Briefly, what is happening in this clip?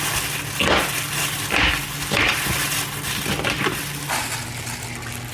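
Knife chopping on a cutting board.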